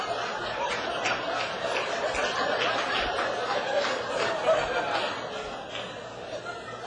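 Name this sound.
audience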